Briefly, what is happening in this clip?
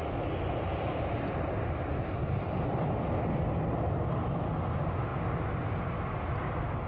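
Boeing 737's jet engines at takeoff thrust through the takeoff roll and climb-out.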